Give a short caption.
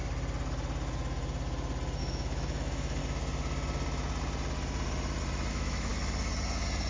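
Atlas Copco ACR100 trailer-mounted portable air compressor with its engine running steadily at idle.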